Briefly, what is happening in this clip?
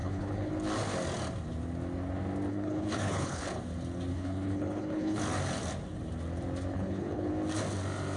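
Bandit Intimidator 12XP wood chipper with a 120 hp Cat diesel engine chipping a pine log.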